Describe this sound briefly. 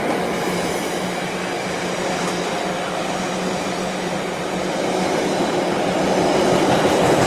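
Freightliner Class 66 diesel locomotive passing at speed.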